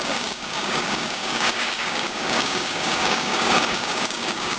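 Electric arc welding on steel fence mesh and tube: a continuous crackling sizzle that swells and dips as the welds go on.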